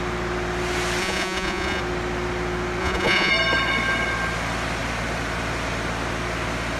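A steady mechanical hum, with one ringing metallic clang about three seconds in that dies away over a second or so; a higher hum note stops at the moment of the clang.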